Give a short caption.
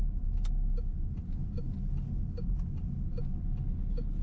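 A car driving at low speed, a steady low rumble of engine and tyres.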